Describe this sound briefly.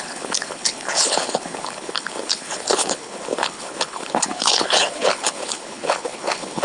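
Close-miked chewing of roasted chicken.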